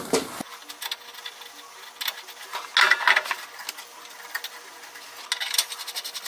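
Small metallic clicks and ticks of a nut being spun by hand onto the threaded spindle bolt of a mower blade, with a sharper metal clink about three seconds in and a run of fine rapid ticks near the end.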